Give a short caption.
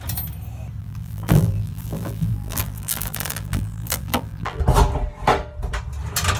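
Clanks, knocks and rattles of an aluminum diamond-plate cargo box being handled: its hinged lid and latch worked open, with a support chain and hanging key jangling.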